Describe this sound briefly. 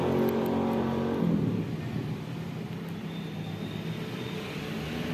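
Road traffic passing close by: a vehicle's engine runs steadily.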